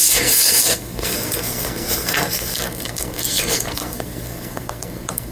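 Close-up chewing and crunching of crispy scorched fried rice (nurungji), heard as scattered small crackles and clicks. Two short, loud airy rushes of noise come in the first second.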